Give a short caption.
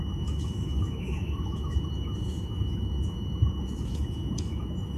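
Jet airliner cabin noise while taxiing: a steady low rumble from the engines and rolling gear, with a thin steady high tone over it. A few soft thumps come through as the wheels roll over taxiway joints.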